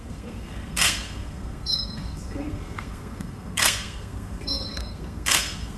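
Camera shutter firing three times during a studio photo shoot, each shot a sharp click. About a second after each of the first two, a short high beep sounds: the studio flash signalling that it has recharged.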